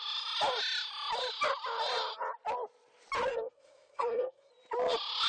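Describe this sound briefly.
Coonhounds barking treed at the base of a tree.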